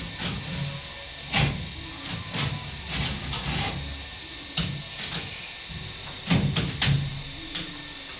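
Gypsum board being handled and pushed into a false-ceiling opening: irregular rubbing and scraping with a few sharp knocks, the loudest about one and a half seconds in and again around six and a half to seven seconds.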